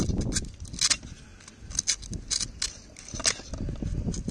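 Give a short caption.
Emery paper rubbing against a clothes iron's rusted thermostat contacts to clean off the rust: irregular scraping strokes with sharp scratchy clicks of metal.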